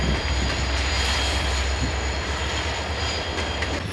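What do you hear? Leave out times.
Freight train rolling past: the low, steady drone of CSX diesel locomotive engines, with faint high-pitched wheel squeal from the passing tank cars.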